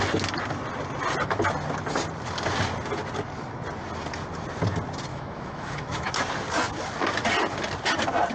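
Cardboard boxes and plastic packaging rustling, crinkling and knocking as boxes are shifted and feet move through discarded groceries in a dumpster. Irregular crackles run throughout, with the sharpest crack about three-quarters of the way through.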